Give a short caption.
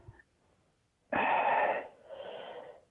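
A woman breathing hard through a wood-chopper swing exercise.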